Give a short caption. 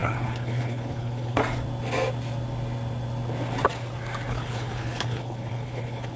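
A handful of small, sharp clicks and knocks as a screw and small wooden axle cap are handled and fitted to a plywood printer frame with a screwdriver, over a steady low hum.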